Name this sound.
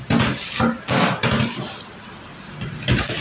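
kitchen utensils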